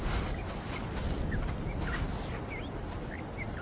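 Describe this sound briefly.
Honey badger cub giving short high squeaks and chirps.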